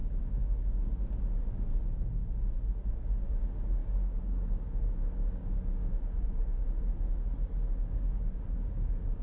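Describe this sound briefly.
Steady low road and engine rumble of a moving car, heard from inside the cabin, with a faint engine hum that rises and fades now and then.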